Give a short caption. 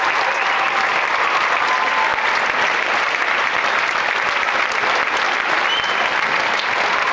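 A large concert-hall audience applauding steadily.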